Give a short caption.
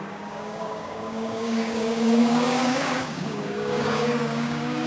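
Zakspeed Ford Capri Turbo race car's turbocharged engine accelerating hard past.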